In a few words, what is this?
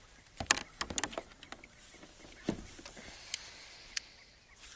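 kayak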